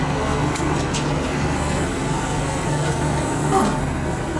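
Heavy truck engine running steadily under load, with a low throb that pulses about twice a second, as a crane lifts a steel track sprocket on a chain.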